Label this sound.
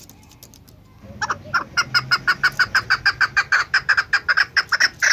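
partridge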